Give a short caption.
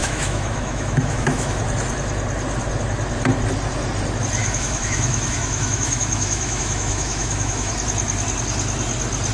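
Water sloshing and splashing as a hand stirs and rubs mixed fruit in a tub of washing water.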